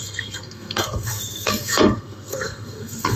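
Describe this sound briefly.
Wooden spatula stirring a thick paneer curry in a pan, with scattered knocks and scrapes against the pan.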